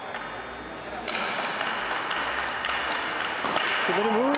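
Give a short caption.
Ball hockey game sounds: indistinct players' voices, with sticks and the ball knocking on the floor and boards.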